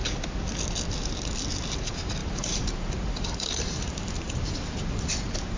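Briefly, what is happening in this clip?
Small scissors cutting paper: quiet, irregular snips.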